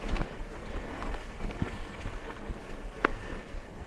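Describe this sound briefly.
Mountain bike rolling over dirt singletrack: tyre noise and rumble from the trail, with frequent sharp knocks and rattles from the bike over bumps, and wind on the microphone.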